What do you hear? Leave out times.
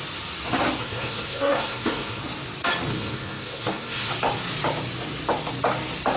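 Onion-tomato base sizzling in a hot stainless steel pan, cooked without oil. A spoon scrapes ground masala paste off a bowl into it and clinks repeatedly against the bowl and pan while stirring.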